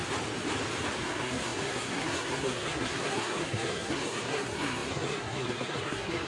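Norfolk Southern coal hopper cars rolling past: a steady, loud rolling noise of steel wheels on the rails.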